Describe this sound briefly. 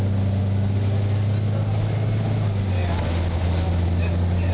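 Cummins B Gas Plus natural-gas engine and Allison automatic transmission of a 2007 Eldorado National EZ Rider II transit bus, heard from inside the cabin as the bus gets under way.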